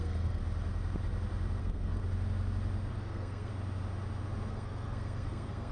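Diesel train engine running steadily with a loud, low hum.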